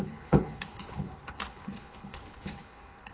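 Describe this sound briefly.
Flat screwdriver prying open the tabs around the cover of a Ford Mondeo Mk3 2.2 TDCi EGR valve housing: a run of irregular clicks and knocks as the blade catches and levers the tabs.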